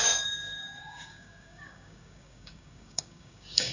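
A single bell-like chime right at the start, its several high tones fading over about a second and a half. A faint click follows about three seconds in.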